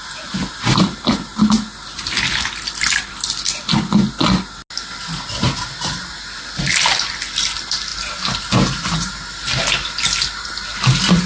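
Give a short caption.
Wet squelching and irregular soft clicks of a gloved hand squeezing and mixing shredded vegetable salad in its juice and packing it through a plastic funnel into glass jars.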